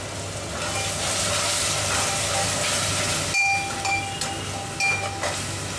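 Wet ground masala paste sizzling in hot oil and fried onions in an aluminium pot. From about halfway, a steel spoon stirs it, clanking against the pot four or five times with a short metallic ring.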